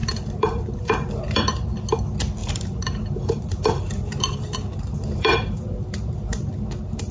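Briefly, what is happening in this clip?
Irregular clicks and clinks of kitchenware while walnut kernels are broken into smaller pieces, with a few sharper knocks standing out, the loudest one late on.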